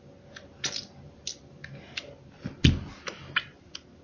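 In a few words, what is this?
clicks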